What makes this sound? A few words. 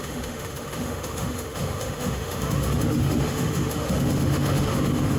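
outboard motor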